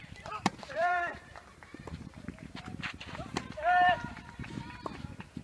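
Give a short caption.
Tennis rally on a clay court: sharp racket-on-ball hits, with short, high-pitched shouted calls from players several times, and light footfall and ball bounces between them.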